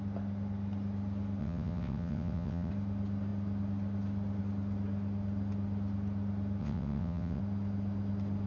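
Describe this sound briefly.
Steady low hum with two even tones, with a few faint ticks.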